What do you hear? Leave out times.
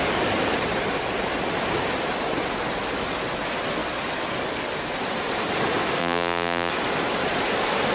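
Atlantic Ocean surf.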